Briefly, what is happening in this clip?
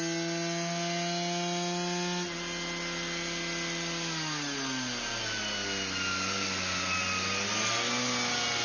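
Tuned two-stroke scooter engine with a Unisex exhaust making a full-throttle dyno power run.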